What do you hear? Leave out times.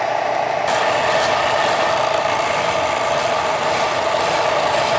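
A hickory axe handle being worn down: a rough, hissing scrape of wood being abraded over the steady drone of a small running machine.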